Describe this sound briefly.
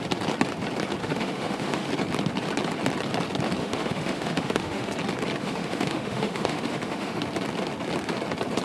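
Steady rain hitting a window pane: a dense, even hiss scattered with many small drop ticks, without let-up.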